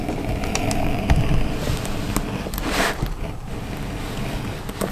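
Adjustable edge groover drawn along the edge of a vegetable-tanned leather pouch piece, its blade scraping out a groove that serves as decoration and as a guide for the stitching holes. There is one long scraping stroke for about two seconds, with a few light clicks, then a shorter stroke about three seconds in.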